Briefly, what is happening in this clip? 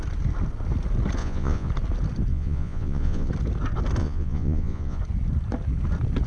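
Wind buffeting the microphone as a downhill mountain bike descends a rocky trail at speed, with steady tyre rumble over loose stones and frequent small rattles and knocks from the bike.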